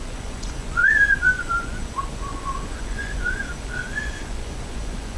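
A man whistling a short, wandering tune of a few notes, starting about a second in and stopping after a few seconds.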